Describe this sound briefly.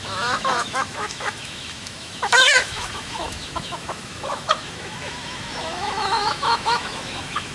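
A flock of domestic chickens clucking and chattering as they forage, short calls one after another. A few sudden sharp sounds stand out.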